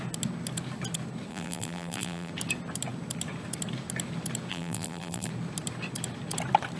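Computer mouse button clicked over and over, about three sharp clicks a second, each click placing another part. A steady low hum runs underneath.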